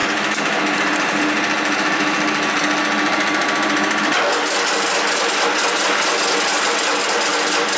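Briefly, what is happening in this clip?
A Soviet 1K62 screw-cutting lathe running steadily, its geared headstock giving a machine hum and whine made of several steady tones.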